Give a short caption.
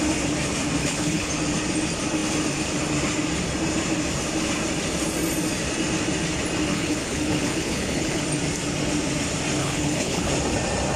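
Loaded freight wagons of a long goods train rolling past at close range: a steady rumble and clatter of wheels on the rails, with a steady droning tone running underneath.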